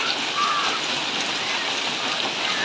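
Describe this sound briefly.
Steady rain falling on leafy foliage, an even hiss.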